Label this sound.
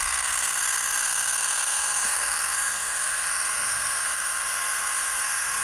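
camera shutter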